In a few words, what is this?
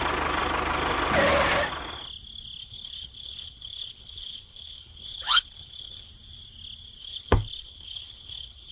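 tractor engine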